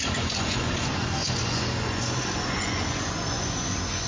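A few light metal clinks in the first second and a half, as engine parts and tools are handled, over a steady low mechanical hum.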